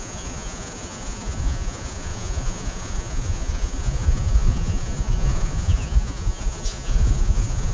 Morona-Santiago, Ecuador - Wakambeis ambiance
While recording a documentary, I could capture this ambiance from a town into the Ecaudorian rain forest. TASCAM DR100
20 February 2016, 12:00